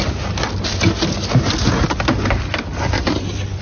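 Plastic wrap crinkling and a cardboard box rustling as a tail light is unpacked by hand, with irregular crackles and light knocks.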